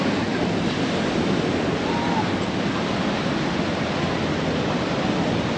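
Steady wash of small ocean waves breaking along the shore, with faint chatter of beachgoers.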